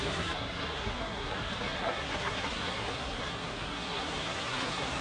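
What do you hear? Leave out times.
Four Winns H200 bowrider's MerCruiser 4.3-litre MPI V6 sterndrive running at speed on the plane, its hull hissing through the water, with wind on the microphone.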